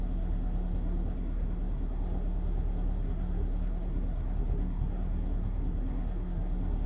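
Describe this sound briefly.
Engine of a low-floor city bus idling steadily, a low even hum with a fast throb underneath, heard from inside the rear of the passenger cabin.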